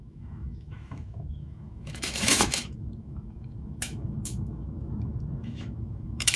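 Kitchen handling sounds: a short, loud rustle of a plastic wrapper about two and a half seconds in, then a few sharp light clicks as thin wooden skewers are handled on the cutting board.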